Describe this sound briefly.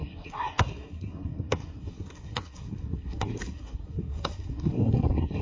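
A basketball being dribbled.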